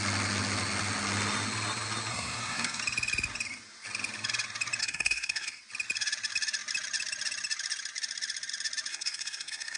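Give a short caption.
Drill-driven hole saw in a Rogue Fabrication tube notcher cutting a notch into an oiled metal tube: a steady, high-pitched grinding screech of the spinning saw biting into the tube.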